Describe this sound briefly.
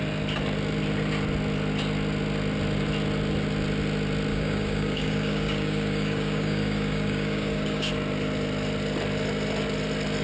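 Small scooter engine idling steadily, with a few short clicks and knocks here and there.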